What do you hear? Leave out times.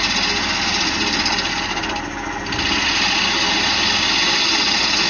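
A gouge cutting into a dense hardwood bowl blank spinning on a wood lathe, shaping the outside of the bowl. It makes a steady hissing shear in long passes that swell and ease off, with a few brief pauses as the tool is repositioned.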